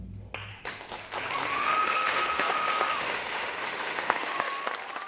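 The low ring of taiko drums dies away. An audience then applauds, with a long high whistle held over the clapping twice. The sound cuts off abruptly near the end.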